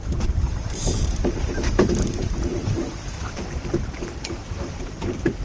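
Wind buffeting the microphone and water rushing along the hull of a small keelboat sailing in chop, with scattered knocks and clicks from the rigging and deck fittings and a brief hiss of spray about half a second in.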